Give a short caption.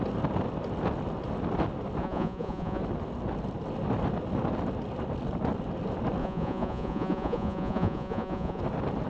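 Steady wind rushing over the microphone of a camera riding on a racing bicycle at speed, a continuous low buffeting roar.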